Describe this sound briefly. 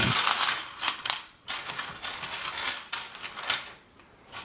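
Small plastic VEX IQ construction parts (beams, plates, pins and gears) clattering and rattling against each other as hands rummage through a pile of them on a wooden tabletop.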